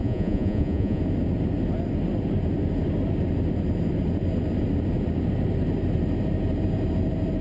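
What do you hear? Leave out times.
Helicopter in level flight heard from inside the cabin: a loud, steady drone of engine and rotor that does not change.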